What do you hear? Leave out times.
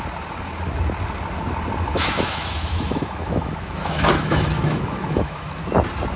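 Front-loader garbage truck lifting a dumpster over its cab and emptying it: the diesel engine revs rise and fall in long sweeps as the hydraulic arms work.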